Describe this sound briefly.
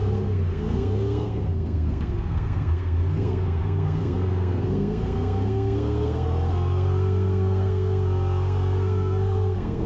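SN95 Ford Mustang drift car's engine revving up and down over and over while drifting, heard from inside the stripped cabin.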